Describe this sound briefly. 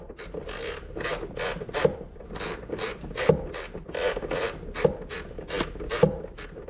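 Hand socket ratchet clicking in a long steady run as a bolt is driven in with short back-and-forth strokes of the handle.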